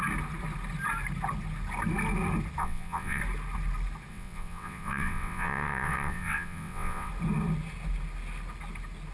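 Water sloshing and splashing against the hull of a small sailing dinghy under way, with wind rumbling on the microphone and occasional sharp knocks from the boat and its rigging; a heavier splash comes about five seconds in.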